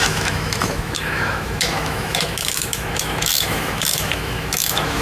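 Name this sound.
ratchet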